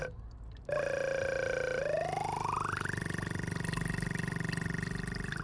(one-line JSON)
{"title": "København, Denmark - Crazy water tap", "date": "2019-04-16 17:00:00", "description": "A water tap is speaking to us, talking with incredible words everytime we want to drink. We play with it during five minutes. Some passers are laughing with the sound.", "latitude": "55.69", "longitude": "12.55", "altitude": "9", "timezone": "Europe/Copenhagen"}